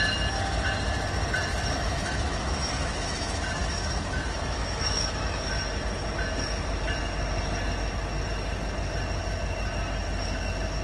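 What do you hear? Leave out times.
Norfolk Southern diesel locomotives and intermodal stack cars rolling slowly across a bridge: a steady low engine rumble with a high-pitched wheel squeal and light clicks of wheels over rail joints.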